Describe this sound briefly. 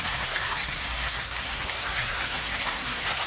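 A stream running over rocks.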